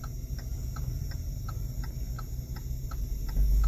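Car turn-signal relay ticking steadily, about three clicks a second, over the low hum of the Hyundai HB20's engine. Near the end the engine note swells as the clutch is let out and the car starts moving.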